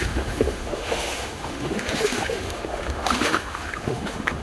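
Kayak paddle strokes splashing in lake water about once a second, with wind rumbling on the microphone.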